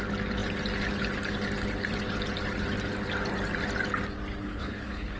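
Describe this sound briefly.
Water trickling and splashing down the tiers of a multicolour slate cascade fountain, with many fine droplet splashes.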